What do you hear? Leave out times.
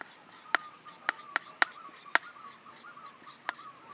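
Chef's knife chopping bacon on a wooden cutting board: irregular sharp taps of the blade striking the board.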